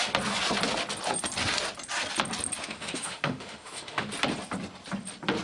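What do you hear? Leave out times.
Irregular knocking and clatter on a wooden deck: balls bouncing off the boards and fence while a dog scrabbles after them.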